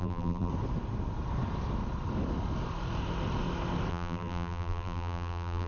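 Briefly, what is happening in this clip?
Yamaha SMAX 155 maxi-scooter's single-cylinder engine running at road speed, with wind and road noise.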